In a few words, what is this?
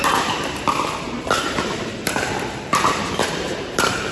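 pickleball paddle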